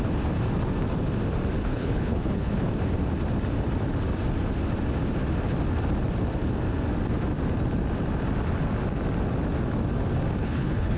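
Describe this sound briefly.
Motorcycle riding at highway speed: steady engine, tyre and wind rush with no changes.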